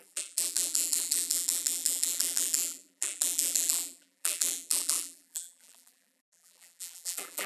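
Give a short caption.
Soft-faced mallet tapping a chisel mortiser's metal vise jaw onto its steel guide rods. A few single blows come first.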